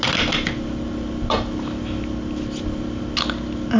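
Light clicks and rustles of cardstock paper flowers being handled and pressed into place on a cardstock letter: a quick cluster just after the start, then single ones about a second and a half and three and a half seconds in. Near the end a short hum from a woman's voice begins.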